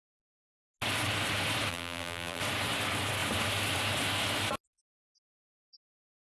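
Rhubarb pieces simmering in a pot of bubbling liquid: a steady, even bubbling hiss that starts abruptly about a second in and cuts off suddenly almost five seconds in, just after a brief knock.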